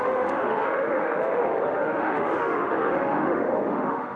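Loud jet engine noise from a Saab Gripen fighter's single Volvo RM12 turbofan as it flies past, dropping off about four seconds in.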